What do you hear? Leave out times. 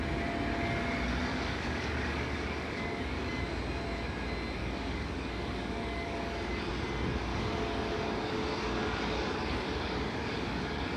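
Boeing 737 MAX 8's CFM LEAP-1B turbofans at taxi power.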